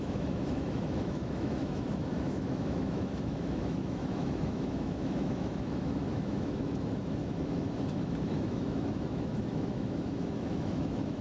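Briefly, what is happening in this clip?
Steady cabin noise inside an Airbus A320 descending on approach: an even, low drone of the jet engines and the airflow past the fuselage.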